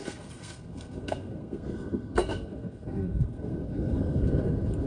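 Forks clinking on plates a couple of times, followed by a low rumble that builds and holds for a couple of seconds near the end.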